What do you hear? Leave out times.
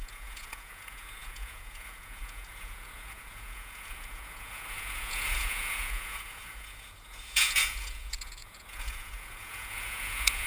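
Trek Session 8 downhill mountain bike riding down a dirt and rock trail: tyres running over dirt and rock with a steady wind rumble on the helmet microphone.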